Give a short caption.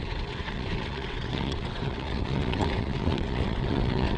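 Bicycle riding along a rail trail: tyres rolling on the trail surface.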